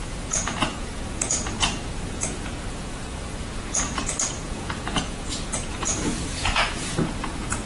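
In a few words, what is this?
mouse clicks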